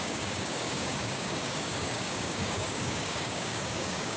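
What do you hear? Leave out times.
Paltau waterfall in a narrow rock gorge: a steady, unbroken rush of falling water.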